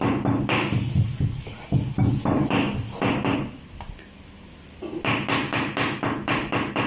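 Chef's knife mincing raw beef on a thick round wooden chopping block: uneven knocks of the blade on the wood for about four seconds, a short pause, then a fast steady run of about five chops a second.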